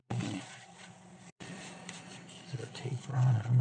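Rustling and rubbing of a neoprene lens cover being handled and slid over a camera lens hood, with a man's low voice briefly near the end.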